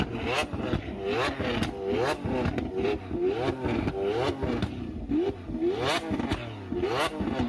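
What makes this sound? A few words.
car exhaust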